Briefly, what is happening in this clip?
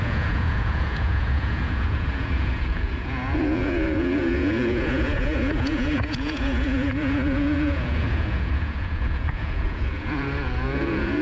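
Single-cylinder two-stroke engine of a 1985 Honda CR250R motocross bike revving hard, its pitch climbing and dropping over and over as the throttle opens and closes through the gears, over a steady low rumble.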